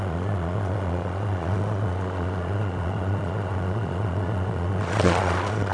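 Steady low hum of room tone, with a brief close rustle of a lab-coat sleeve brushing past the microphone about five seconds in.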